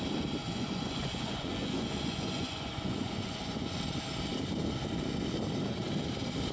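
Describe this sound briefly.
Aquatic weed-harvester boat's engine running steadily: a continuous low drone with a faint steady whine above it.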